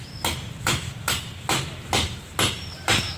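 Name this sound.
knocking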